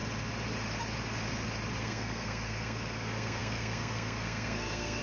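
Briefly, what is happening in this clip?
Truck engine running steadily at idle to drive the truck-mounted hydraulic crane.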